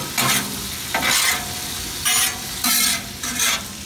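Metal spatula scraping and turning ham and turkey on a hot Blackstone griddle top, in quick repeated strokes over the sizzle of the meat warming on the steel.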